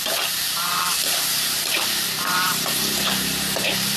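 Chicken gizzards sizzling in oil in a wok while being stirred with a metal spatula, which clicks and scrapes against the pan many times. A few short squeaks recur every second or two.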